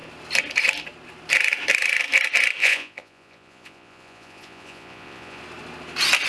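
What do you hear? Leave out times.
Cordless drill running into a melamine particleboard cabinet panel.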